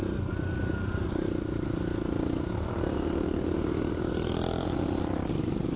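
Motorcycle engine running steadily while riding along a rough off-road track, with a brief hiss about four and a half seconds in.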